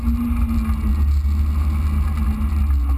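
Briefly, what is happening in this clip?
Jeep Wrangler JK engine running at trail speed, its pitch rising and falling repeatedly with the throttle, over a heavy, steady low rumble.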